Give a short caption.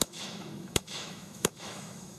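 About eight sharp firecracker-like cracks at irregular intervals over a steady high hiss, while the fuse of a large cipolla flash-powder firecracker burns and smokes before its main bang.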